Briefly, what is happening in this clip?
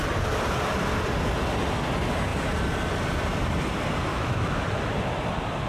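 Jet engines of a Boeing 737-900ER airliner on final approach.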